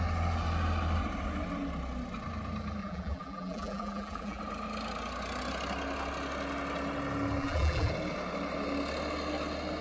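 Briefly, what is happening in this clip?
Diesel tractor engine running steadily under load as it drags a disc harrow through tilled soil.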